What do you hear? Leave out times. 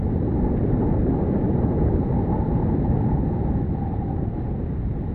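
Wind rushing over the microphone on a moving touring motorcycle, with the bike's engine running underneath.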